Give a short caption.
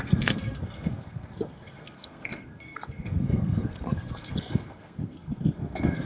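Water lapping and sloshing against shoreline rocks, with scattered faint ticks.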